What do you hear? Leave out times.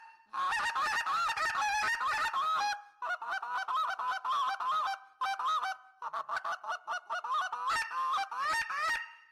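Coles Carnage Collector short-reed goose call, with a shaved reed and short barrel, blown hard in rapid strings of goose honks and clucks. The notes come in several runs with brief breaks.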